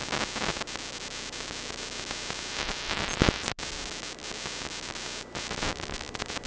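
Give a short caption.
Steady hiss of static with scattered crackles and clicks: the noise on the audio of a weak, interference-laden analog amateur-TV repeater signal carrying no programme sound.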